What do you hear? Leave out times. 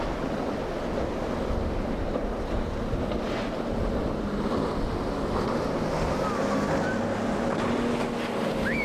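Wind buffeting the microphone over the wash of waves and surf.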